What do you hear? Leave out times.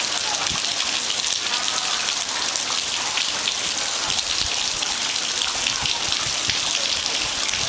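Fountain water sheeting down a cone-shaped spout and falling into a stone basin: a steady hiss of splashing water.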